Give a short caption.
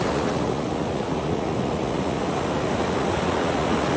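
Small ocean waves breaking on a sandy beach and washing up the shore: a steady rush of surf with louder surges as each wave breaks.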